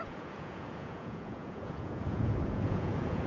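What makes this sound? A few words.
surf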